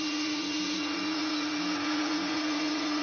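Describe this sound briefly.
Homemade CNC router running steadily with a whine of several held tones as its spindle carves into wood.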